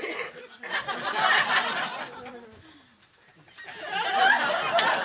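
Audience laughing, swelling twice: first about half a second in, then again from about three and a half seconds in.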